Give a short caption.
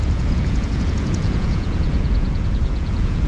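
Strong wind buffeting the microphone, a loud, steady low rumble.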